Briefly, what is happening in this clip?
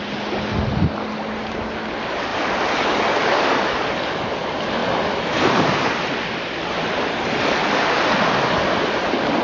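Small Black Sea waves washing onto the beach.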